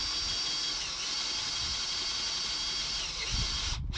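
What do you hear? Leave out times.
Cordless drill boring into a wooden van floor, the motor whining steadily.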